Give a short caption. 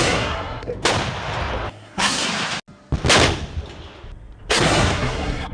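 AS90 155 mm self-propelled howitzer firing.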